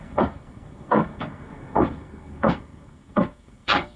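A man's hard-soled footsteps on wooden steps: six heavy, evenly paced treads about two-thirds of a second apart, the last near the end the loudest.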